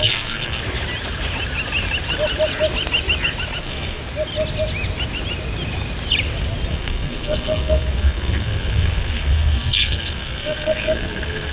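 Several wild birds calling. A low three-note call repeats every two seconds or so, a quick run of high chirps comes early, and sharp downward-sweeping notes come about a third of the way in and near the end. Under them are a steady high trill and a constant low rumble.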